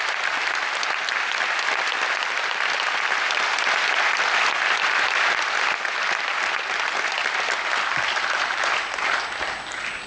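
Theatre audience applauding, with dense, irregular clapping that dies away near the end.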